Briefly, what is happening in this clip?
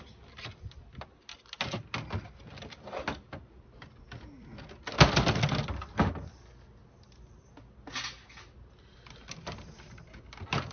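Irregular clicks, taps and knocks of plastic and metal parts being handled and pulled apart while dismantling a DVD player.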